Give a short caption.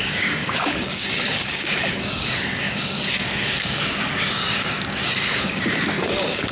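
Spinning reel being wound in, a steady mechanical whirr from its gears with a few sharp clicks, as a hooked fish is reeled up.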